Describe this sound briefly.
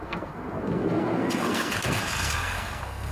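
A minivan pulling away.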